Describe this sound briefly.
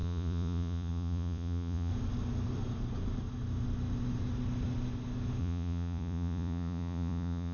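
Kawasaki Concours ZG1000 motorcycle's inline-four engine running while riding along, with heavy wind rush.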